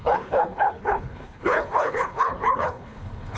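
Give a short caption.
Several dogs barking fast and without letup, short sharp barks overlapping in quick runs: a pack barking and chasing at a stranger on a bicycle.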